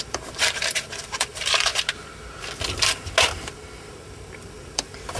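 Small clicks and rustling from wire connectors and hand tools being picked through and handled, with one sharp click about three and a half seconds in.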